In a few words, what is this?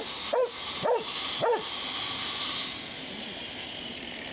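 dog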